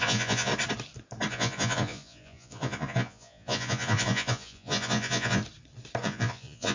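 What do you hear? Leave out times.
A green scratcher disc rasping the scratch-off coating off a lottery ticket in rapid back-and-forth strokes.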